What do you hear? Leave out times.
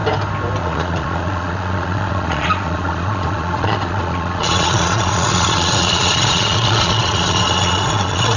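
Wood lathe running with a steady low hum while a hand-held steel turning tool scrapes the spinning palm-wood blank.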